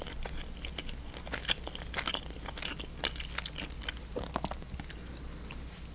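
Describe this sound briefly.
Close-up biting and chewing of a chocolate-coated fondant chocolat cake, with many short wet mouth clicks throughout.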